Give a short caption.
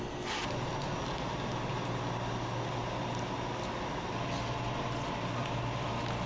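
Steady low mechanical hum of kitchen equipment.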